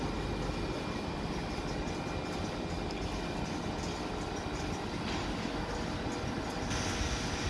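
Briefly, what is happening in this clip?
Double-deck TGV high-speed train at a station platform, its traction equipment and cooling fans humming steadily with a few steady whining tones over the noise.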